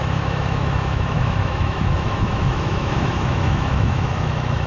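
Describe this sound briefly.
Motorbike riding along an open road: the engine runs steadily under a dense low rumble of wind and road noise.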